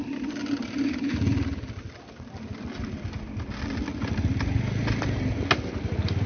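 A motor engine running steadily, its low hum coming up about a second in, with a few sharp clicks in the second half.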